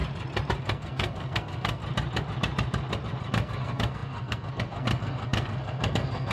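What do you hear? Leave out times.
1926 John Deere Model D tractor's two-cylinder horizontal engine running while the tractor drives slowly, a rapid, even run of exhaust pops.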